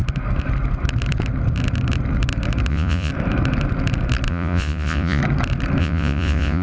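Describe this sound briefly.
Steady rush of wind buffeting the microphone of a camera riding on a road bike at race speed, mixed with tyre and road rumble. Frequent small ticks and knocks run through it.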